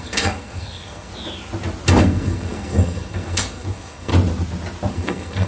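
Pan head screws being started loosely by screwdriver into a steel access panel on a stripped Porsche 911 body shell: scattered small metal clicks and knocks, the loudest about two seconds in.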